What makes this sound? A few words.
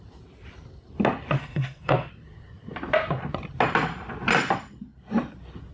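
workbench handling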